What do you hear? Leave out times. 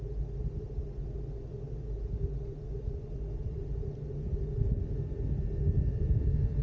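Low steady rumble of a ropeway gondola cabin travelling along its cable, picked up by a microphone held outside the cabin.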